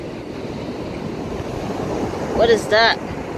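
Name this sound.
ocean surf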